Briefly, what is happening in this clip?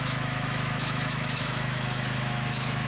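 Riding lawn mower engine running steadily as the mower drives across the lawn towing a loaded dump cart.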